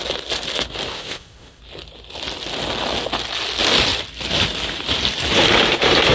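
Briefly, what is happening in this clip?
Package being ripped open and its wrapping crinkled by hand.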